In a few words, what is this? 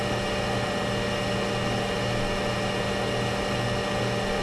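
server fan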